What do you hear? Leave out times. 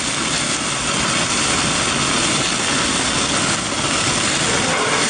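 Thick hamburger patties sizzling over open flames on a grill, with a steady hiss as fat drips and flares up in the fire. A few short crackles come through now and then.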